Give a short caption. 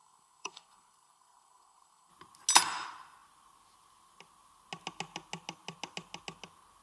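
Metal knocks and clanks on an opened manual gearbox's shafts and casing.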